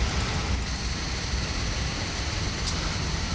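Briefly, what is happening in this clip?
Diesel-electric locomotive's engine running with a steady low drone as it approaches hauling passenger coaches.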